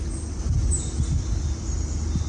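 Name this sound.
frying oil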